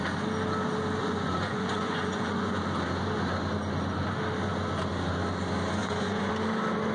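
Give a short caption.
Diesel engines of logging machines, a skidder and a knuckleboom loader delimbing pine stems, running steadily, with a few faint knocks.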